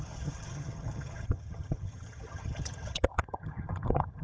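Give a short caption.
Wind buffeting a waterproof action camera's microphone, with waves lapping, while wading in shallow water.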